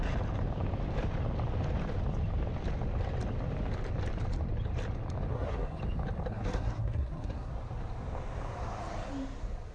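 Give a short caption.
Wind buffeting a camera microphone on a moving Citycoco 1000 W electric scooter, with frequent small knocks and rattles as it rolls over the paving.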